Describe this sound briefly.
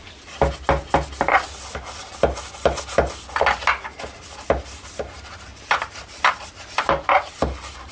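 A bristle paintbrush scrubbing the wet inside of a coffee machine's black plastic housing: bursts of fast scraping strokes with sharp clicks as the brush knocks against the plastic, stopping and starting in short pauses.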